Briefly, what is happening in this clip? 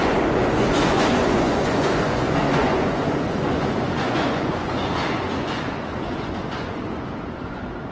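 R32 subway train pulling out of an underground station.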